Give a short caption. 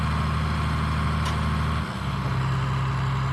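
Six-cylinder diesel engine of a John Deere 4440 set up as a pulling tractor, running steadily while powering a Claas round baler.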